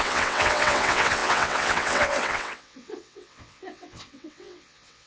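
Burst of applause lasting nearly three seconds, starting and stopping abruptly, followed by a few soft, short vocal sounds.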